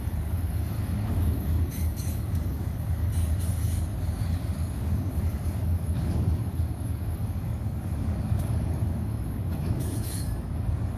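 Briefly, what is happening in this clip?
Autorack freight cars rolling past on steel wheels, a loud, steady low rumble on the rails. A few brief high-pitched sounds cut in.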